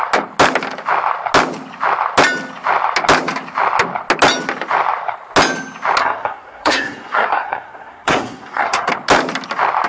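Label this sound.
pistol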